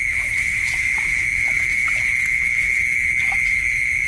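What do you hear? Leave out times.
Steady night chorus of calling animals in a rice field, one high-pitched note held without a break. Scattered light clicks and small splashes come from hands working in shallow muddy water.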